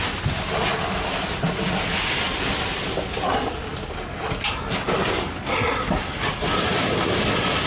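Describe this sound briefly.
Hands rummaging through loose polystyrene packing peanuts in a large cardboard box: rustling, crunching foam with a few light knocks against the box and its contents.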